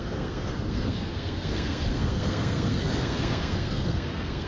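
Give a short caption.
Wind rushing and buffeting over the onboard camera of an Opterra model flying wing flying low over a field.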